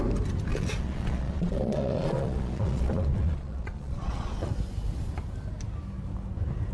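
A few light knocks and a scrape as a plate and a glass are set down on a table and a chair is pulled out, over a steady low background hum.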